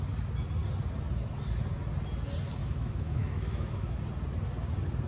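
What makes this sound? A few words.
animal chirp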